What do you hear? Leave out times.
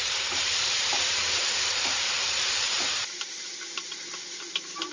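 Onion-and-spice masala sizzling loudly in hot oil in a nonstick frying pan.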